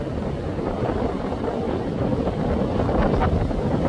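Wind buffeting the microphone over the low rumble of a large motor yacht running through choppy water, with its wake splashing; the sound builds slightly louder.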